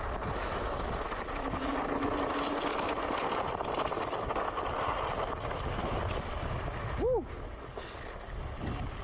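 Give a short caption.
Electric scooter ridden hard at speed: heavy wind buffeting on the microphone over steady tyre and road noise.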